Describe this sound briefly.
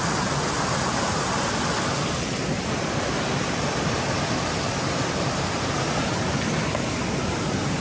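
River waterfall rushing and splashing down through a rocky gorge.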